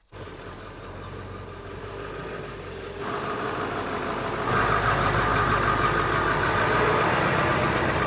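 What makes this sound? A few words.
diesel truck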